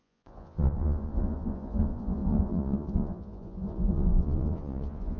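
A low rumble of thunder that starts abruptly about half a second in and cuts off just as abruptly near the end.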